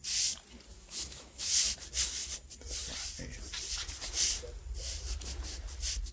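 Fabric rustling: clothes on a rack rubbing against the microphone as they are pushed aside, in a string of irregular scratchy swishes over a low steady hum.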